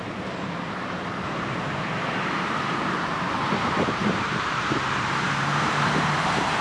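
City road traffic heard from a moving bicycle, with wind on the microphone. A passing motor vehicle grows louder through the middle, adding a low steady hum for a second or two.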